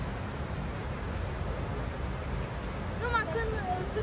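Steady rushing of the Rhine Falls waterfall and the fast river below it, heaviest in the low range. A person's voice is heard briefly near the end.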